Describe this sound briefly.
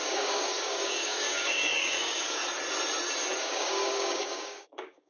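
Homemade table saw running and cutting through small plywood blocks, a steady loud saw noise.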